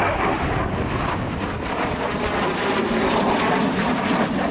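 Loud, steady jet noise from a SEPECAT Jaguar's twin Adour turbofan engines as the jet flies overhead.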